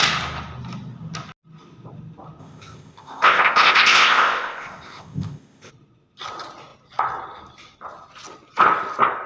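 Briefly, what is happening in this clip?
Clear polyester film sheets crinkling and rustling as a gloved hand handles and flexes them, in about four bursts.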